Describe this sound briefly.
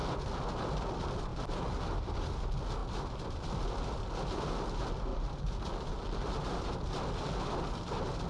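Heavy rain drumming steadily on a Nissan Leaf electric car as it is driven through a storm, with a constant low rumble underneath.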